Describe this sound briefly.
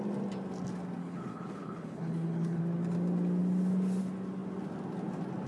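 Porsche Cayman S flat-six engine heard from inside the cabin at speed, over road and wind noise.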